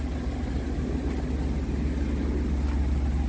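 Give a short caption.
Mercedes-Benz Sprinter 514 CDI's four-cylinder diesel engine idling steadily.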